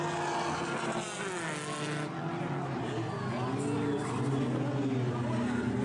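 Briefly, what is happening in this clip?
Engines of several tuner-class dirt-track race cars running on the oval, their pitches rising and falling as they throttle on and off.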